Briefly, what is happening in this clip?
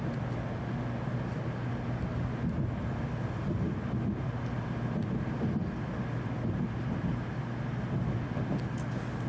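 Cabin noise inside a JR Central N700A Series Shinkansen car as it pulls into a station: a steady low rumble of wheels on rail and running gear, with a faint steady hum above it.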